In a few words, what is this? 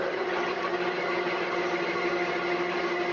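lathe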